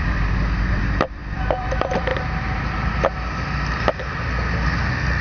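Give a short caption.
Footsteps rustling through dry undergrowth.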